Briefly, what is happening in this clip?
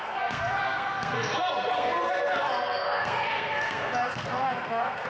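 Live sound of a basketball game on a hardwood gym court: the ball being dribbled and bouncing, with a steady layer of players' and spectators' voices echoing in the hall.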